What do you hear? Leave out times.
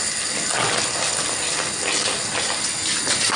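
Thick peanut-butter and coconut-milk satay sauce simmering in a pan: a faint bubbling with a few scattered pops from bursting bubbles.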